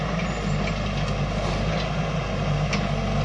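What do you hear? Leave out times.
XCMG XE55DA mini excavator's diesel engine running steadily while working, with scattered sharp knocks and clatter as the bucket digs out and drags a tree stump with its roots.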